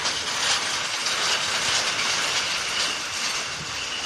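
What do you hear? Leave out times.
Freight train of stake wagons loaded with steel pipes rolling past: a steady rumble and hiss of steel wheels on rail, with repeated clicks of wheels crossing rail joints.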